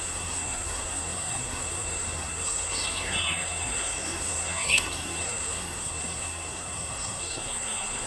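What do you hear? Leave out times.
Insects trilling steadily at a high pitch.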